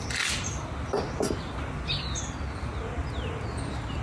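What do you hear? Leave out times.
Outdoor garden ambience: a steady low rumble with faint chirps from small birds.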